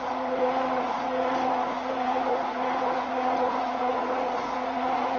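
Hand-held immersion blender motor running at a steady pitch, its blade submerged in a tall beaker of oil and egg as it emulsifies homemade mayonnaise.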